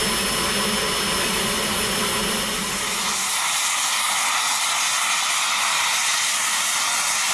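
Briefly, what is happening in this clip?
Steam locomotive (1917 Baldwin 2-8-2 Mikado) standing with steam up, giving a steady mechanical hum with a thin high whine.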